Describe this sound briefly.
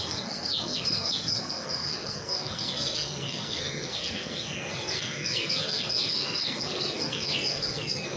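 Small birds chirping: rapid series of short, high, down-slurred chirps with brief pauses between series, faint throughout.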